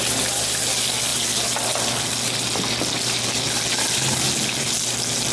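Sablefish (black cod) fillets sizzling steadily in hot sesame oil in a frying pan over a medium-high flame, just turned to the skin side after searing the flesh side.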